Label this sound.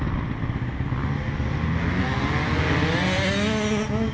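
dirt bike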